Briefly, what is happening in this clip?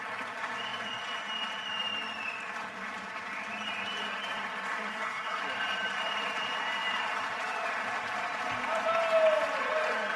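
A large audience applauding at length after a speech.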